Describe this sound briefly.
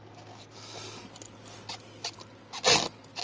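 Closed-cell foam pipe insulation being handled and fitted around a copper refrigerant line: scattered scrapes, rubs and light knocks.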